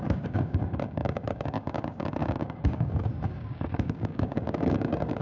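Fireworks going off in a dense, rapid run of bangs and crackles, with one sharper report about two and a half seconds in.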